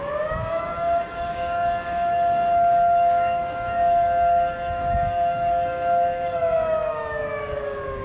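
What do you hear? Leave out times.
Gamewell diaphone fire horn sounding its test.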